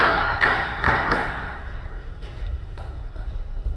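Table tennis ball bouncing repeatedly, about two sharp echoing pings a second, that stop about one and a half seconds in. A few faint taps follow.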